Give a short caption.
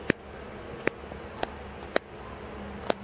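A camera's shutter-speed and ISO command dials being turned, each wheel detent giving a sharp click: about fifteen single clicks at irregular intervals.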